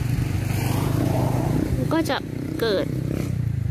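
An engine running steadily, a low even hum with a faint swell about a second in; a woman's voice says a few words in the second half.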